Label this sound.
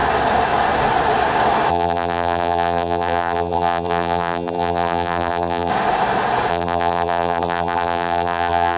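GPU fan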